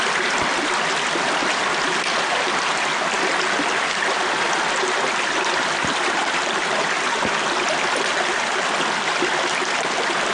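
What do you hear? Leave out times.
Shallow rocky creek babbling steadily over stones.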